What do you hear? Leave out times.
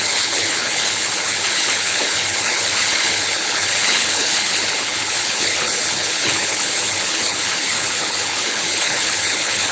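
Onion-tomato masala sizzling steadily in hot oil in a kadhai as it is stirred, being fried until the oil separates.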